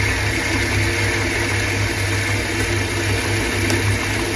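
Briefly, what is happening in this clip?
Myford ML7 lathe running with a steady hum while a turning tool cuts along a quarter-inch hex bar.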